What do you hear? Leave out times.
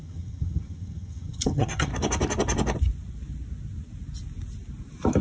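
A large metal coin scraping the latex coating off a paper scratch-off lottery ticket, in runs of quick back-and-forth strokes.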